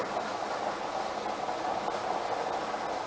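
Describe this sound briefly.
Bingo balls tumbling in a clear plastic draw globe: a steady rattling rumble with no separate strikes standing out.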